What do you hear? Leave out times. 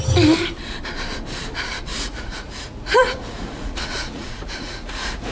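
A frightened woman's gasps and breathing.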